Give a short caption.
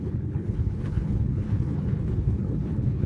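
Cabin sound of a Boeing 787-9 landing, heard from a window seat behind the wing.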